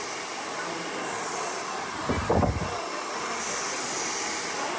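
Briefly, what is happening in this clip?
Handheld hair dryer blowing steadily.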